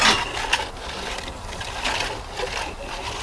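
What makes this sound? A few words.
metal detector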